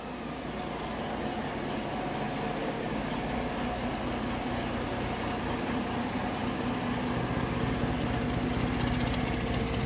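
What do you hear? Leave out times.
Detroit Diesel DD15 inline-six turbo diesel idling.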